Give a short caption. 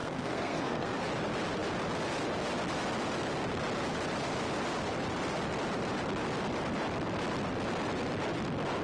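Loud, steady rush of wind on the microphone of a camera riding on a car at freeway speed, with road and engine noise mixed in.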